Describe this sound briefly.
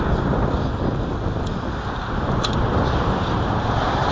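Skateboard wheels rolling over a concrete sidewalk: a steady rumble that swells and eases, with a few sharp clicks scattered through it.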